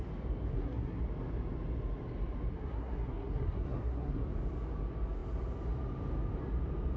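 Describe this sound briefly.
New York City subway train in an underground station: a continuous low rumble with a faint wavering whine.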